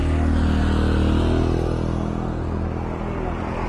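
A motor vehicle engine idling close by, a steady low hum that eases off a little in the second half.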